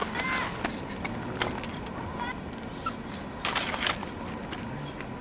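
Roticamp lantern stand being handled and set up: a few light metal clicks and knocks, then a louder scraping rattle about four seconds in as its tripod legs are opened out.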